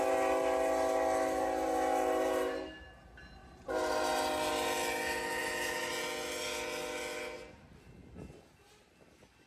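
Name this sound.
train horn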